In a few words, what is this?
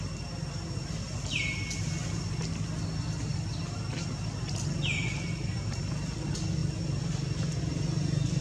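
vehicle engine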